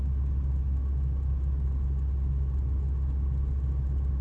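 Car driving, with a steady low rumble of engine and road noise.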